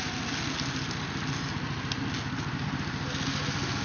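A small engine runs steadily with a fast, even chugging pulse. Over it is a light hiss of dry rice grains pouring from a plastic mug into a plastic bucket.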